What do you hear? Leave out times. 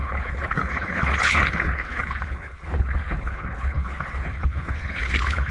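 Surfski running through breaking surf: a steady rush of churning water and spray around the hull, with sharp splashes now and then and wind rumbling on the microphone.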